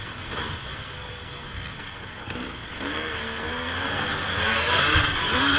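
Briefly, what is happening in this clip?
Suzuki RM250 two-stroke motocross engine heard from on board, revving up and dropping back again and again as the bike accelerates, shifts and slows for the turns.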